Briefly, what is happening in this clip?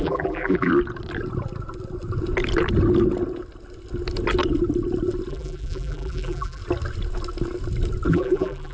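Muffled water sloshing and gurgling, as picked up by a camera at and under the sea surface.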